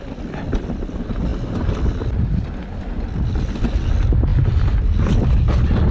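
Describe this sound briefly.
Ride noise from a Yeti mountain bike on a fast rocky descent: wind buffeting the camera microphone under the tyres crunching over dirt and rock, with frequent clatter and knocks as the bike rattles over bumps.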